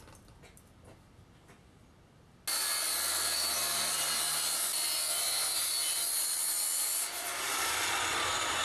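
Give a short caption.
Metalworking in a workshop: two long, loud stretches of steel being cut or ground by a power tool, with sharp hammer taps on metal in the pauses between them.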